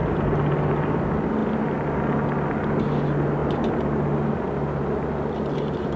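A formation of five Sikorsky UH-60 Black Hawk helicopters flying overhead, their twin turboshaft engines and rotors making a steady, continuous sound with a low hum underneath.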